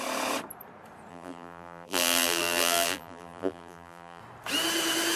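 Power drill running in reverse in three short bursts of about a second each, backing out a screw that missed the wood while its head is lifted with a pry bar, with a single sharp click between the second and third bursts.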